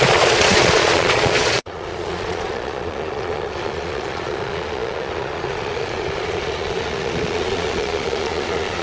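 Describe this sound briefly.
Honda BF75 four-stroke outboard on a rigid inflatable boat running at speed, a steady engine hum heard across the water.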